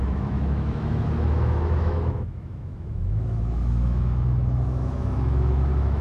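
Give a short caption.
Street traffic: diesel engines of double-decker buses and cars running past, a steady low rumble.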